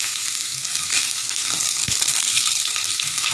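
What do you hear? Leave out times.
Slices of tempeh sizzling and crackling as they fry in a pan.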